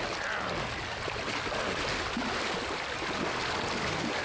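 Shallow water splashing and churning as a large nurse shark thrashes while held by its tail.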